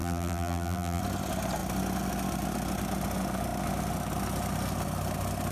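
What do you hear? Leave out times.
Hand tamper stamping down a fresh asphalt patch in a rapid, even series of thumps.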